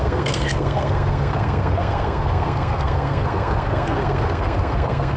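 Shallow creek water running over rocks and riffles, a steady rush. About half a second in there is a brief hiss.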